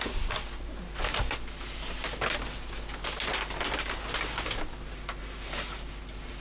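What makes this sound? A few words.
poster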